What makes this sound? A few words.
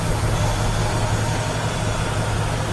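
car engine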